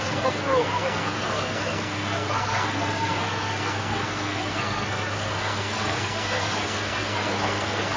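Crowd chatter, many voices talking at once, over a steady low mechanical hum, with a higher hiss joining about three-quarters of the way through.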